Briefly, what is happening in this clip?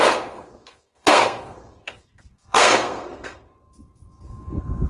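Four handgun shots.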